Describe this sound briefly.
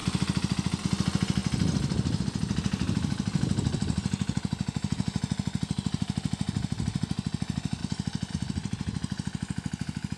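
10.5 HP Sanedo three-wheeled mini tractor's engine running under load as it pulls a cultivator through the crop rows, with a rapid, even beat.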